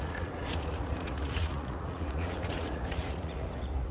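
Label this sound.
insect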